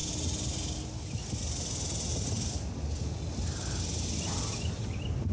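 Cicadas buzzing in three long swelling pulses, each a second or two long, with a few faint high chirps and a soft thump near the end.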